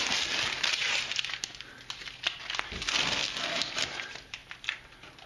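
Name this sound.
tape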